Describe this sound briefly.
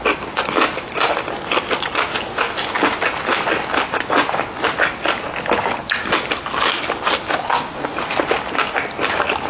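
Close-miked crunching, biting and chewing of crispy fried hot chicken tenders and a fried chicken sandwich: a steady stream of irregular sharp crunches and wet mouth sounds.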